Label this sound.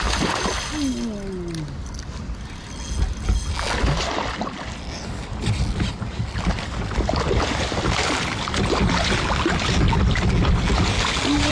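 fish splashing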